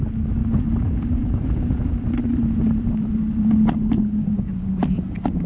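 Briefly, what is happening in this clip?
Motorboat engine running steadily with low rumble.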